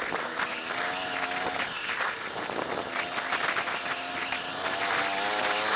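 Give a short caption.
Husaberg TE 300 two-stroke enduro engine revving up and dropping back again and again as the bike rides a dirt trail, heard from the bike-mounted camera.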